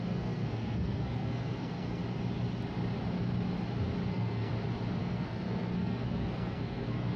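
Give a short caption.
Steady drone of a container ship's machinery: a low hum made of several held tones, over an even rushing noise that stays constant throughout.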